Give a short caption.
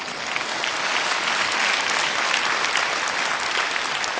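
A large audience applauding.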